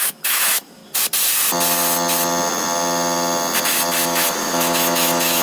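Airbrush spraying paint in short hissing bursts with brief pauses. From about one and a half seconds in, a steady hum joins the hiss.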